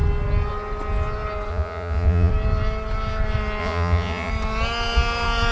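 Gasoline engine of the Ponkotsu-go Taro radio-controlled model airplane droning steadily in flight, its pitch rising slightly about four and a half seconds in.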